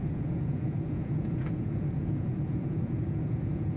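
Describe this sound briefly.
Steady cabin noise of a Boeing 747-8 descending on approach: a deep, even rumble of its GEnx engines and the airflow over the airframe, heard from inside the cabin by the wing. A few faint clicks sound through it.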